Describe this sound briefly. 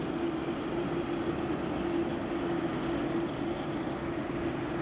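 Boeing 747-8 freighter's four GEnx turbofan engines running at taxi power as the jet taxis past: a steady rushing noise with a constant mid-pitched tone.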